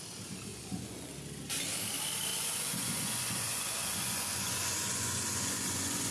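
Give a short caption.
Bitec handheld circular saw running with a high motor whine, the saw mounted on a wheeled carriage on steel rails. Its pitch glides down and back up at times, and the sound breaks off and resumes abruptly a few times.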